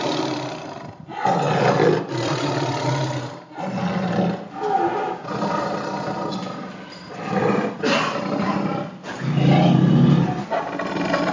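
A string of loud, roaring animal calls, each a second or so long with short breaks between, heard over a big-cat attack on a running guanaco.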